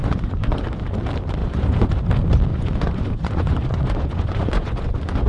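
Wind buffeting the microphone in a steady low rumble, with irregular flapping and knocking from a Wharram wingsail rig as its gaff is peaked up on the halyard and the sail luffs.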